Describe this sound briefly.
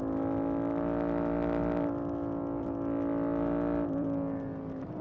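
KTM 890 Duke R's 889 cc parallel-twin engine pulling hard at speed. Its pitch climbs and drops again and again as the throttle opens and closes, with a few abrupt breaks in the note.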